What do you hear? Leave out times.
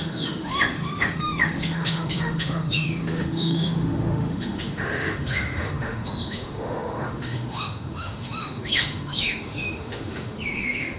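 Common myna calling.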